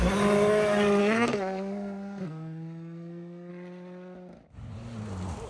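Rally car at full throttle on a gravel stage, its engine revving high and changing up twice in quick succession as it pulls away, then fading. About four and a half seconds in, a different rally car is heard coming in, its engine rising and falling with the throttle.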